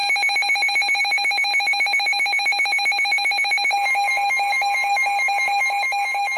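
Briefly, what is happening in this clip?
Midland NOAA weather alert radios sounding their warning alarm for a severe thunderstorm warning.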